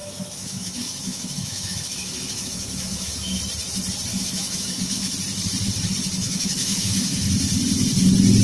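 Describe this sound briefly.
Pressure cooker on a gas burner at full flame, building pressure before its first whistle.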